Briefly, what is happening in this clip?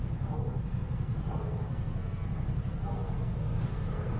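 Steady low rumble of a car driving on city streets.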